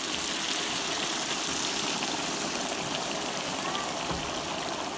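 Boiling water poured in a steady stream from a kettle into a cast-iron kazan of frying meat and vegetables, splashing and sizzling as it hits the hot fat.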